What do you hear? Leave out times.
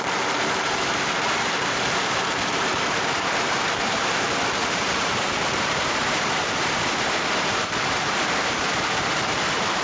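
A 16,000-count string of firecrackers going off on the ground, the bangs so dense that they run together into one continuous, loud crackle that barely lets up.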